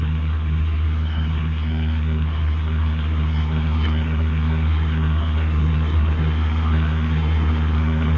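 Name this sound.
tractor engine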